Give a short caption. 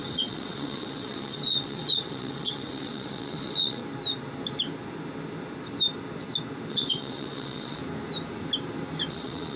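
Fluorescent marker squeaking on a glass lightboard as short lines are drawn: brief high squeaks, one or two at a time, coming in irregular clusters with each stroke.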